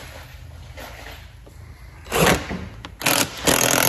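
A cordless power driver run in three short bursts in the second half, the last lasting about a second, while fastening a bolt on the ATV's rear bodywork. Before that there is quiet scraping and handling of parts.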